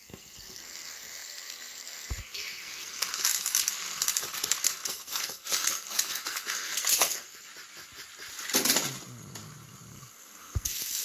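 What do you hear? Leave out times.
Irregular rattles and knocks.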